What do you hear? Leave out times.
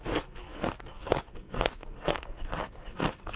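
Close-up biting and chewing of hard frozen, blue-coloured ice.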